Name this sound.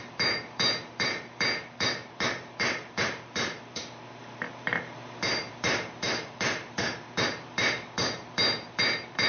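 hammer on anvil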